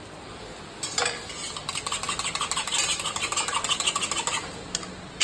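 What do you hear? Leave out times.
Eggs being beaten fast with a spoon in a metal bowl: rapid clinking in two spells over a steady frying hiss.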